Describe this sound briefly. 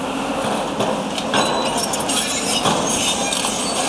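Heavy demolition excavators breaking up a damaged concrete apartment block.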